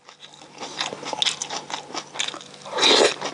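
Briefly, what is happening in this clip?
Close-up mouth sounds of chewing and biting crispy deep-fried pork belly (bagnet): many sharp crunches of the crackling skin. They come in clusters.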